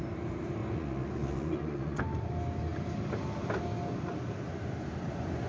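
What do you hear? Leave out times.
Steady hum of an MTR M-train standing at a station platform with its doors open.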